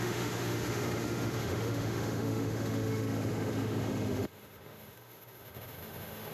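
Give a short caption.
A vehicle engine running on the move, its pitch rising and falling with changes in speed, over a steady rush of road or wind noise.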